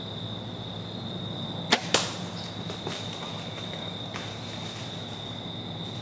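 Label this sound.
bow shot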